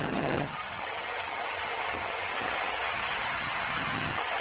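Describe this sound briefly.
Wind buffeting the microphone in irregular low gusts over a steady rushing outdoor noise.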